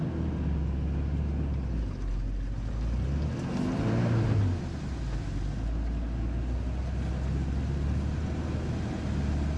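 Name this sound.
car engine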